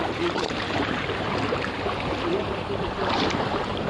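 Sea water sloshing and splashing close to the microphone, with a few sharper splashes about half a second in and again near the end.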